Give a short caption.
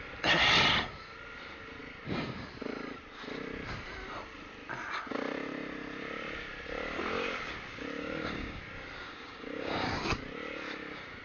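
Motorcycle engine running as it is ridden over a wet, rutted dirt trail, its pitch rising and falling with the throttle.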